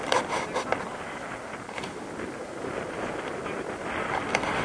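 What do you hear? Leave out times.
Wind rushing and buffeting over the camera microphone in flight under a tandem paraglider, swelling and easing in gusts. Muffled voices and a few sharp clicks come through it.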